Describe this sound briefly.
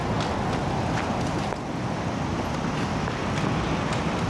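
Steady urban street noise from road traffic, a continuous wash of passing cars.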